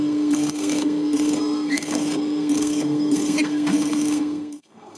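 Stick (arc) welding on a steel truck tie rod: the arc crackles and hisses steadily over a steady hum, then cuts off suddenly when the arc is broken near the end.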